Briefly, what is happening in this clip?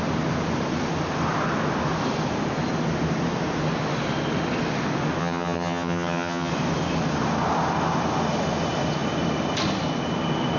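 Senboku Rapid Railway 5000 series electric train pulling out of an underground station.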